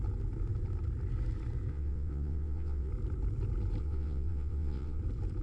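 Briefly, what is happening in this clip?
Wind rushing over the microphone of a camera on a moving bicycle: a loud, steady low rumble without breaks or swells.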